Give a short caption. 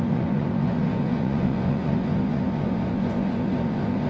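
Split air conditioner's outdoor unit running with a steady hum, its compressor on while the condenser fan stands stopped in heating mode as the high-side pressure falls.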